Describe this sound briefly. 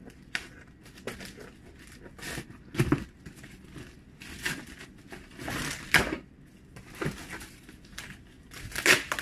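Brown paper parcel wrapping being cut with scissors and torn off by hand.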